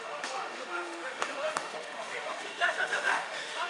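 Volleyball players' voices calling and chatting on the court, louder shouts near the end, with three sharp slaps of hands hitting the volleyball.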